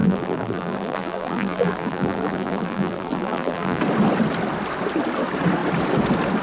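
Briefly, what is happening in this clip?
Canoe paddles dipping and pulling through calm water, with small splashes, drips and clicks from the strokes.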